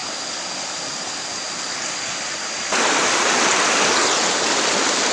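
Shallow stream rushing over rocks in a steady flow. About two and a half seconds in it suddenly becomes louder and brighter, as the sound switches to close-up rapids.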